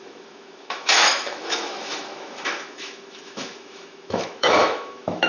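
Kitchen utensils knocking and clinking: a metal spoon and a spatula against a glass mixing bowl and dishes. It comes as a string of separate knocks, with a sharp one about a second in and the loudest near the end.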